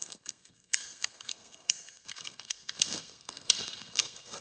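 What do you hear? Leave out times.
Toothbrush scrubbing a dirty brake caliper on a Can-Am Maverick X3, cleaning around where the caliper slides back in: bristles scraping on metal in short, irregular strokes with many small clicks.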